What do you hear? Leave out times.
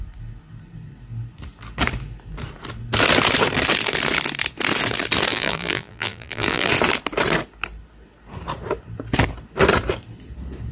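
Plastic packaging crinkling and cardboard box pieces rustling and scraping as a boxed printer and its bagged power adapter are handled.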